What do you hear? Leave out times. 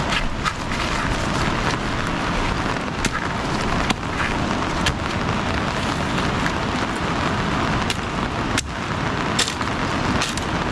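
Steady rain falling on forest foliage, an even hiss broken by many irregular sharp taps of drops.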